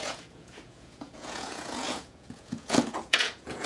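A utility knife slicing through packing tape on a cardboard box, in long scraping strokes. Near the end, sharp rustles and knocks as the cardboard flaps are pulled open and the knife is set down on the wooden table.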